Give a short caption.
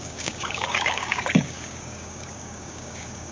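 Small wooden boat moving along a river.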